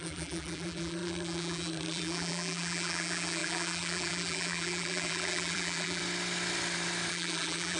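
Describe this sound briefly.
Turbocharged diesel engine of a John Deere super stock pulling tractor revving up at the starting line, with a high turbo whine climbing steadily in pitch as the revs build.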